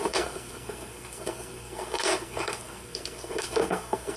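Hands handling and twisting insulated control wires together, making a few faint, short rustles and scrapes, the strongest about two seconds in.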